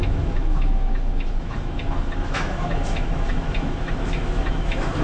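Volvo B8RLE bus's diesel engine idling with a steady low rumble, under an even ticking of about two clicks a second from the cab, typical of the indicator relay.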